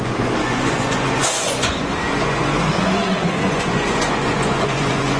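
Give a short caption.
Rear-loader garbage truck's engine running, revving up and holding higher as the hydraulic packer cycles to compact the load.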